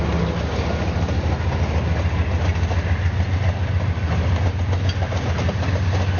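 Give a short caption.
Ferrosur diesel-electric locomotive passing close with its engine rumbling.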